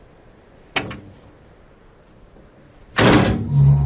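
Lid of a rooftop water tank being opened: a sharp click about a second in, then a loud clunk as the lid is heaved up near the end, followed by a low steady hum.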